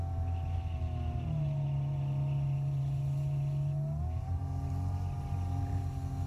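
Jet ski engine running under way, the pitch dropping as the throttle eases about one and a half seconds in and climbing again about four seconds in.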